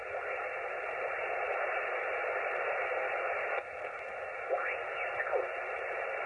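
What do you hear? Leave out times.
Yaesu FT-897 HF transceiver's receiver audio in lower sideband as the dial is tuned across the 40 m amateur band: steady band hiss.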